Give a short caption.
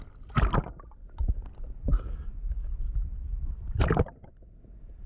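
Water splashing and sloshing around the camera as it breaks the sea surface and goes back under, in several short loud bursts over a low rumble.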